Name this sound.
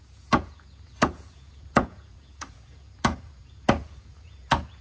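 chopping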